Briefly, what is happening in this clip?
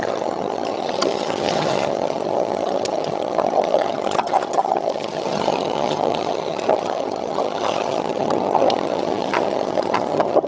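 Small waves lapping and sloshing against a kayak hull, a steady wash of water noise, with a few scattered light knocks and clicks.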